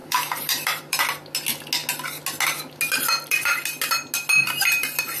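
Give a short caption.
Metal ladle clinking and scraping against a metal cooking pot while stirring thick khichdi to mix in ghee.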